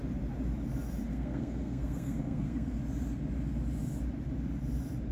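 A small locomotive running slowly along the track: a steady low rumble with faint regular beats about once a second.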